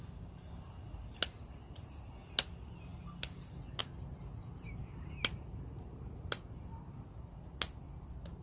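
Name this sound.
click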